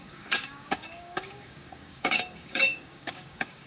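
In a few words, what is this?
hammer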